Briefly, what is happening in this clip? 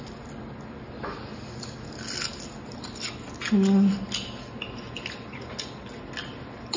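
Crispy fried chicken crust crackling as a piece is torn apart by hand.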